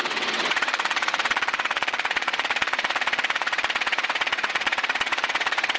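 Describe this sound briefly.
Robinson R22 helicopter's rotor and engine noise heard through the headset intercom: a steady, rapid, even pulsing of the main rotor blades during the descent on final approach.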